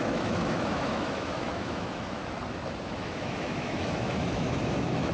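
Sea waves washing with wind on the microphone, and a few short gull calls, the clearest near the end.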